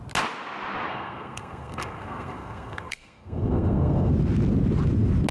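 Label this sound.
shotgun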